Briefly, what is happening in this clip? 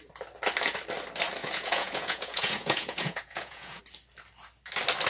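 Plastic potato chip bag being pulled open and handled, crinkling and crackling in several bouts with short pauses.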